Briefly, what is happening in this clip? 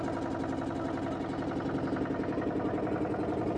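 A motorboat's engine running steadily at constant speed, a continuous drone with a fine, even beat.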